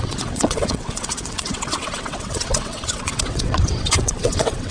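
Close-miked chewing and lip smacking of a person eating meat curry and rice by hand, with frequent sharp, irregular wet mouth clicks.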